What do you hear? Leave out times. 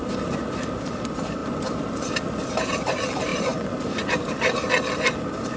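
A metal spoon and slotted ladle stir and scrape puffed rice around a steel pan, with dry rustling and irregular clinks against the pan's sides, as turmeric and chilli powder are tossed through the puffed rice. A steady hum runs underneath.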